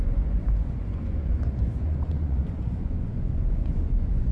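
City street ambience: a steady low rumble of road traffic, with a few faint ticks over it.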